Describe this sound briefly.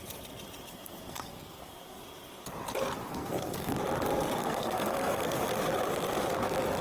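Stunt scooter clacking on pavement.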